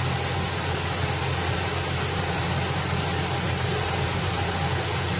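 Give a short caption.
Coin-operated rice-milling machine running steadily, a constant hum under an even hiss, as brown rice is polished and the white rice pours down its steel chute.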